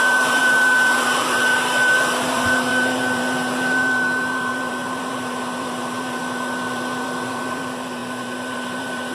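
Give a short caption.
Bee vacuum (Colorado Bee Vac) running steadily with a hum, sucking honey bees off the comb through its hose.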